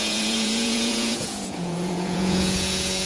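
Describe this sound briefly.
Turbocharged DSM's 4G63 four-cylinder engine, fitted with a Holset HY35 turbocharger, accelerating hard as heard from inside the car. The note climbs through the gears and drops at each upshift, in two separate runs.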